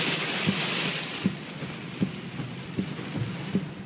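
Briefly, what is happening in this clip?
Heavy hurricane rain and road spray heard from inside a moving car.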